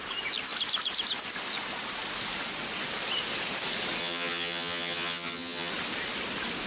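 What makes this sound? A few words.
birds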